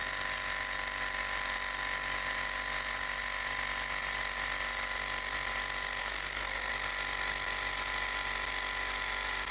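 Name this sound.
Stirling engine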